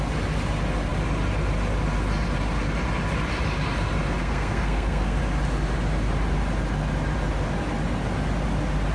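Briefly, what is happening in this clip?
Steady machinery noise with a strong low hum from an automatic painting line in operation.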